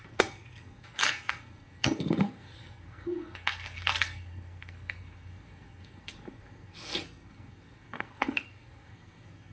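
King crab leg shell being cracked and snapped apart by hand: a scattered series of sharp cracks, crunches and clicks of shell, most of them in the first half.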